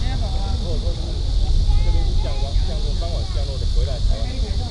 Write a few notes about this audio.
Cicadas and Birds sound, Near the airport runway, take off, Many people are watching the plane